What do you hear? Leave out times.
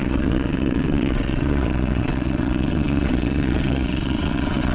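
Small boat's outboard motor running under way over a rushing noise.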